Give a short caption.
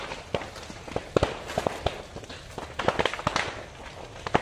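Burning brush and undergrowth crackling, with frequent sharp, irregular pops and cracks and patches of hissing between them.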